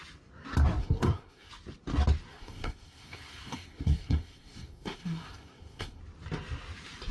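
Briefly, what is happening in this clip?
Tailor's scissors snipping again and again in short, sharp, irregular cuts.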